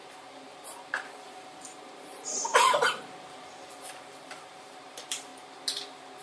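One short cough about two and a half seconds in, the loudest sound here, with a few faint clicks of hand tools on motorcycle parts before and after it.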